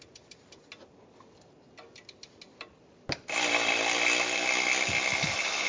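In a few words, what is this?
power tool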